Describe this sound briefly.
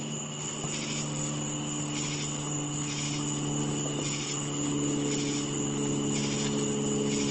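Crickets chirping at night.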